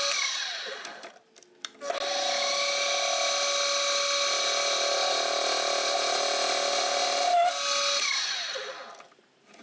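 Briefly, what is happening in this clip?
Metal lathe cutting threads on an aluminium part.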